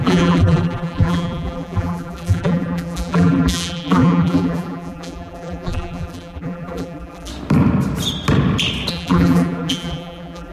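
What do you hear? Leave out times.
Basketball being dribbled and bouncing on a hard indoor court, irregular sharp knocks, with sneakers giving short high squeaks several times as the players move.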